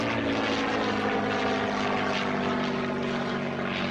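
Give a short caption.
Hawker Fury biplane's supercharged Rolls-Royce Kestrel V-12 engine and propeller running in flight.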